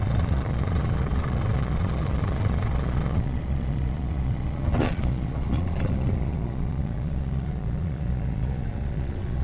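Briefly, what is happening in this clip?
Yanmar VIO33-6 mini excavator's three-cylinder diesel engine running steadily while the boom, bucket and upper structure are worked, with a hydraulic hiss that rises in stretches. A few sharp metallic clanks.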